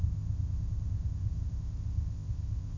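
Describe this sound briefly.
Steady low hum in a pause between speech, with no other events.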